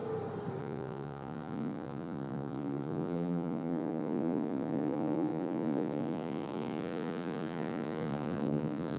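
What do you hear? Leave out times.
Street traffic noise: vehicles passing, with low engine tones slowly rising and falling in pitch over a steady rumble.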